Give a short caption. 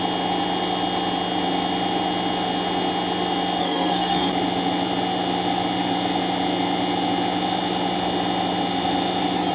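Bosch Maxx 6 washing machine spinning at 1000 rpm: a steady high motor whine over a rushing hum.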